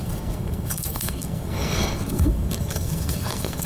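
Baseball cards being handled by hand, faint: scattered light clicks and taps of card on card, with a short sliding rustle about two seconds in.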